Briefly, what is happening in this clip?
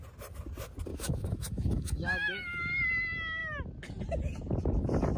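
A hand scraping and digging in loose beach sand, a run of short gritty scrapes.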